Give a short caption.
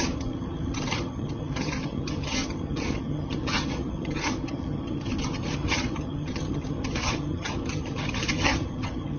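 Rubik's Cube layers turned rapidly by hand.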